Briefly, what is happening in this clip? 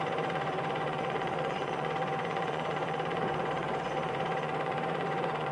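Film projector running steadily: a constant mechanical whirr and rattle with a fixed hum tone through it.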